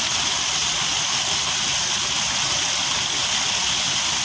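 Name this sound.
waterfall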